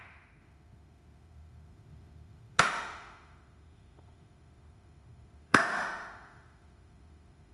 Sound effects > Human sounds and actions
Hand claps in Empty House
The reverberant sound of handclaps in an empty house.
handclap, clap, reverb, handclaps, echo, claps